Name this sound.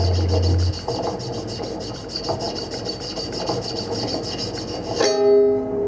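wool figure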